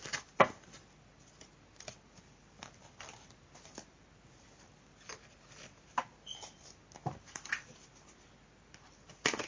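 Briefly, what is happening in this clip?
A deck of oracle cards being gathered up and shuffled by hand: irregular soft rustles, slides and light taps of card on card.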